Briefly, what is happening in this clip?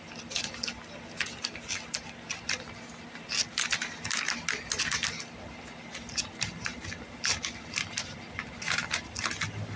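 Scissors snipping through a plastic courier mailer bag: faint, quick, sharp snips that come in clusters.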